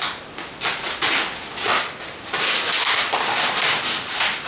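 Rustling of a soft black cloth drawstring pouch being handled and unfolded, a string of irregular scuffs and swishes.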